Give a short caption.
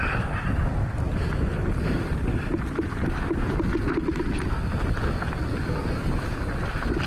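Wind buffeting the microphone of a camera riding on a mountain bike, over the rumble of knobby tyres rolling on a dirt forest singletrack. Frequent small clicks and rattles come from the bike jolting over roots and stones.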